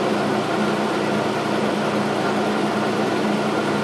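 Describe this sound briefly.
Logan metal lathe starting up and running steadily.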